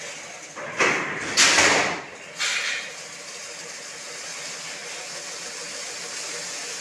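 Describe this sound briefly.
Automatic chain-link fence weaving machine running, with a steady hum and a faint steady tone.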